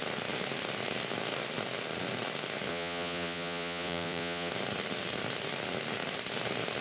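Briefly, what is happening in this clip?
MIG (gas metal arc) welding arc burning continuously as a bead is laid on plate: a steady, unbroken sizzle that does not let up.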